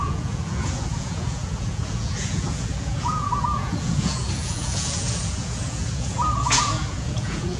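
Outdoor ambience with insects: a short chirp repeating about every three seconds over a steady low rumble, and a single sharp click about two-thirds of the way through.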